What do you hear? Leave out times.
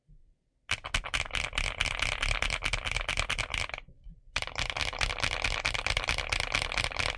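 Typing on a Marvo x ColorReco A75 low-profile mechanical keyboard with Kailh White Peach low-profile switches.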